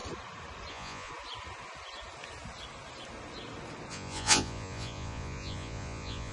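Outdoor background: a steady low rumble with faint, scattered bird chirps, and one sharp click about four and a half seconds in.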